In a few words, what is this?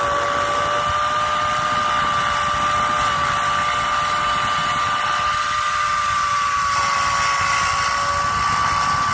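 circular saw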